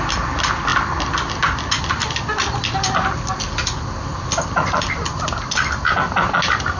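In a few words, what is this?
ducks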